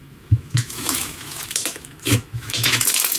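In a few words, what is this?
slime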